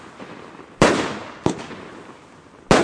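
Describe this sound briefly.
A 25-shot, 30 mm fireworks battery (SRPyro Raging Red, red blinking willows) firing shot after shot.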